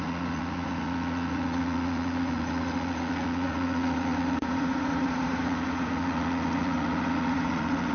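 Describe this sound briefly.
Tracked cable plough's engine running steadily under load, a loud hum over a noisy mechanical clatter.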